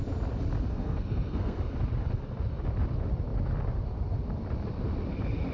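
Rhaetian Railway ABe 8/12 'Allegra' electric railcar running along the track: a steady low rumble of wheels and running gear, with a faint high whine coming in near the end.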